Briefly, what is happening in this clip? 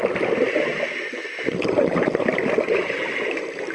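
Scuba diver breathing through a regulator underwater.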